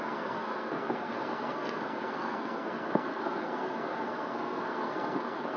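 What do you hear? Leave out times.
Steady road and engine noise of a car driving at city speed, heard from inside the cabin, with a few faint clicks now and then.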